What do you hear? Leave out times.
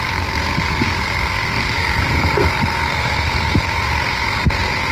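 H10 Pro refrigerant leak detector sniffing for R-134a, giving a faint steady tone with no alarm.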